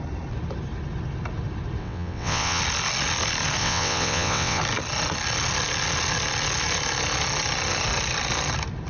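Red cordless power driver running a socket to drive down a bolt on a truck's battery junction box. It starts about two and a half seconds in, runs steadily for about six seconds with a couple of sharp clicks partway, then stops.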